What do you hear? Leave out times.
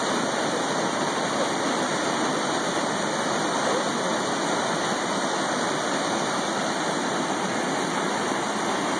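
Steady rush of river water pouring over a dam and churning into whitewater below it.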